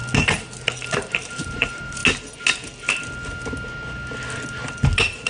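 Wooden rolling pin rolling and knocking on a floured wooden board while flatbread dough is rolled out and handled, giving a string of short, light knocks and clicks.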